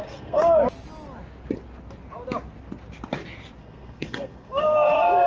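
Tennis rally in a doubles match: sharp racket strikes on the ball, several in a row roughly a second apart. A player gives a short loud shout early on, and a long shout near the end as the point finishes, running into "come on".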